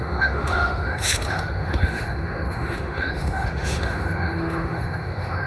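Geese honking faintly in the distance, short scattered calls over a low outdoor hum.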